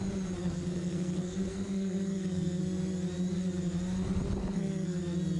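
FPV quadcopter's electric motors and propellers humming steadily as picked up by its onboard camera, the pitch wavering slightly with throttle and dipping briefly near the end.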